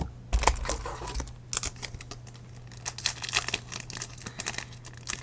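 A Pokémon booster pack's crinkly foil wrapper being handled and torn open: a run of sharp crinkling and tearing crackles, loudest about half a second in and again near the end.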